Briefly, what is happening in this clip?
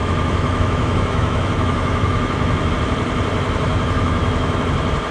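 Ambulance engine idling steadily, an even hum with no change in level.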